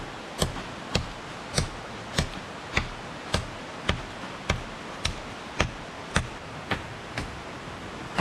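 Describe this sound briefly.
A blade chopping into a small tree trunk.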